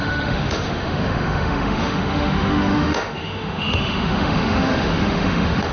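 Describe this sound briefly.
Steady road traffic noise with occasional horn toots, broken by a handful of sharp clicks and knocks in the first two-thirds.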